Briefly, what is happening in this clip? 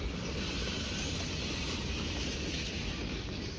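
CSX freight train of tank cars and boxcars rolling past, a steady heavy rumble of steel wheels on rail.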